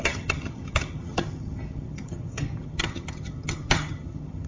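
Scattered light metallic clicks and scrapes of a hex screwdriver tightening M3 hex cap screws in an aluminium C-channel, the sharpest click about four seconds in.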